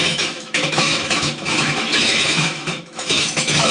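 Dishes and cutlery clattering in a kitchen, over a continuous rushing noise that drops out briefly a few times.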